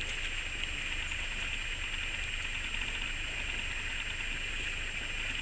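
Steady background hiss with a low hum underneath, with no distinct events.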